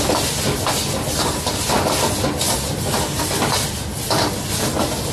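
Meat stir-frying in a wok over a gas wok burner: a steady hiss of the burner and sizzling, with a metal ladle knocking and scraping against the wok many times as the food is stirred and tossed.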